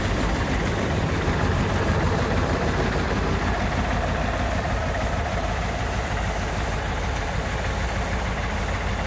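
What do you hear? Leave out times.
Mercedes-Benz 2626 truck's diesel engine idling steadily, heard close up at the open engine bay.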